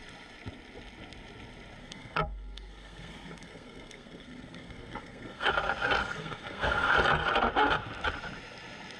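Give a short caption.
Underwater recording through a camera housing.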